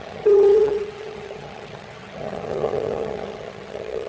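Pitched tones on an experimental film soundtrack: a sudden loud held note about half a second in that fades within a second, then a wavering cluster of humming tones from about halfway through.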